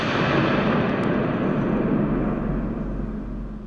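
A loud rush of noise that starts abruptly, holds steady for about three seconds, then dies away.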